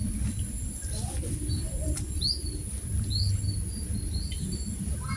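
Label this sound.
cat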